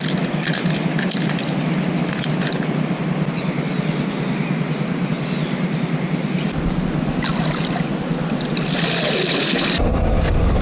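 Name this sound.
water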